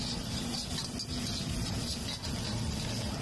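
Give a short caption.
Metal slotted ladle scraping and knocking against a large iron kadai as onions and green chillies are stir-fried, with repeated short clicks and scrapes over a steady rumble and hiss from the stove's flame.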